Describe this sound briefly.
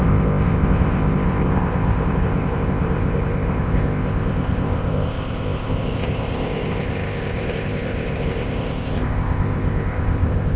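An engine idling steadily, a low even hum that holds unchanged throughout.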